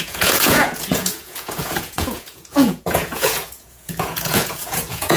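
Cardboard shipping box being opened by hand: packing tape cut and pulled away and cardboard flaps rustling, in short scraping and crinkling noises, the loudest a sharp rip about half a second in.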